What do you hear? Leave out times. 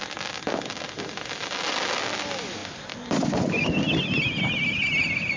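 Aerial firework shells bursting: a quick run of sharp bangs.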